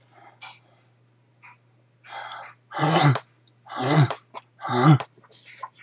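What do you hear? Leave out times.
A man's voice.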